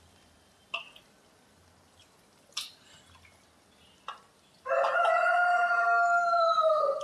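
A rooster crows once, a single long call of about two and a half seconds starting about four and a half seconds in. A few short knocks come before it.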